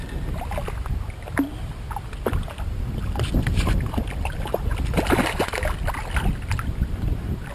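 Water splashing and small knocks around a fishing kayak, busiest about five seconds in, over a steady low rumble.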